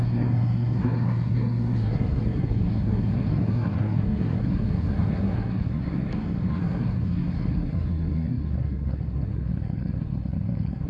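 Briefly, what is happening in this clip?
Yamaha V Star 650 Custom's air-cooled V-twin engine running under way.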